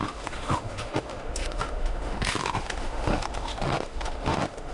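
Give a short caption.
A person biting and chewing hard ice and freezer frost.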